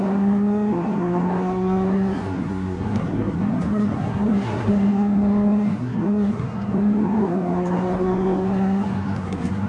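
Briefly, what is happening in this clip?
2004 Subaru WRX STi's turbocharged flat-four, heard from inside the cabin while driven hard. The engine note climbs in pitch, drops away briefly and climbs again several times, as the car accelerates, changes gear and lifts for corners.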